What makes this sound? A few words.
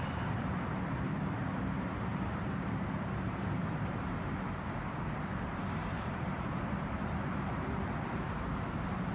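hydraulic breaker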